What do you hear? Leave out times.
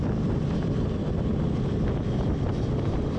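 Motorcycle engine running steadily at road speed, mixed with wind rushing over the microphone.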